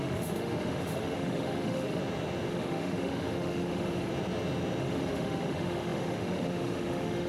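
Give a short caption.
Steady cabin noise of an Embraer E195 climbing after takeoff, heard from a window seat over the wing: its GE CF34-10E turbofans at climb power and the rush of airflow, a dense even noise with a few steady hums over it.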